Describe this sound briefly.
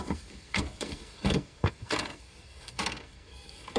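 A combination wrench clicking and clinking on the nuts of the air-suspension compressor cover in the spare-wheel well. A few separate knocks come first.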